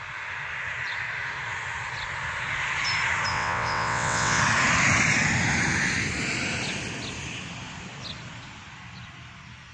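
A road vehicle passing: a broad rushing noise that swells to a peak midway and fades away again. A few short bird chirps sound about three seconds in.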